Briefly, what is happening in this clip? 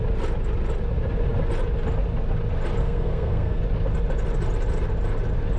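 Skid steer engine running steadily while pushing a snowplow blade, heard from inside the cab, with a steady whine over the low rumble.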